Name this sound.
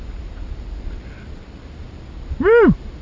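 human voice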